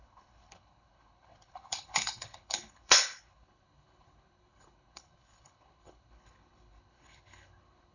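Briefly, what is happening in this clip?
Scattered clicks and taps of photocards and a card holder being handled.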